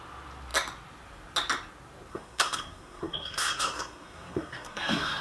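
A person gulping juice from a glass: wet swallowing clicks about once a second, then a breath out and a soft knock near the end.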